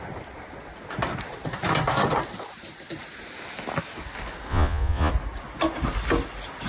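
Wire grill basket clinking and scraping as it is set down on a metal charcoal grill: a few light metallic knocks and rattles, the loudest cluster about one and a half seconds in, and scattered ticks later.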